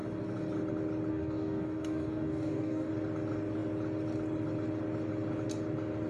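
Steady motor hum with several fixed pitches, with a few faint clicks from a spoon in a bowl of sugar as sugar is sprinkled over bread.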